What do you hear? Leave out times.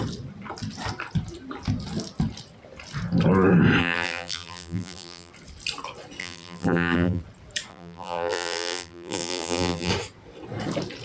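A person eating noodles close to the microphone: a string of separate slurps and chewing sounds with short pauses between them.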